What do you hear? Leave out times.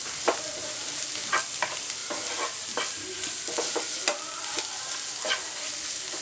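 Sliced onions, green chillies and spice powders sizzling in a nonstick frying pan while a wooden spatula stirs them, with irregular scrapes and taps of the spatula against the pan.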